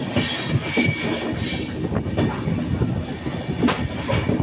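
Passenger train coaches running over the track, heard from an open coach door: a steady rumble and clatter of wheels on rails, with a brief high wheel squeal about half a second in and sharp clicks over the rail joints.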